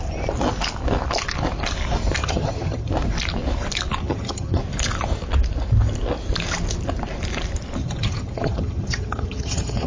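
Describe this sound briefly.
Close-up eating sounds: a person chewing mouthfuls of rice and curry eaten by hand, with many irregular wet mouth clicks and smacks. There is also fingers working the rice on a steel plate.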